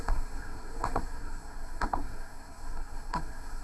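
A few faint, sharp clicks about a second apart, four of them clear, from a computer mouse being clicked.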